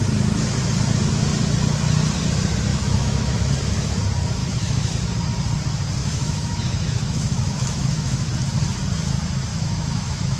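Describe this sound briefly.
A steady low rumble of background noise, with an even high hiss above it and a few faint brief sounds.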